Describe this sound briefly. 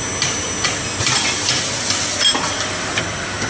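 Automatic double-end pipe chamfering machine running with a steady hum.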